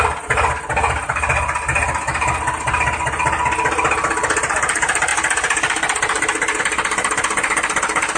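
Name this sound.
model engine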